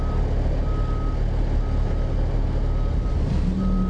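Snorkel A62JRT articulated boom lift running on its four-cylinder turbocharged Kubota diesel, with its motion alarm beeping about once a second as the boom is operated. A lower steady hum rises in near the end.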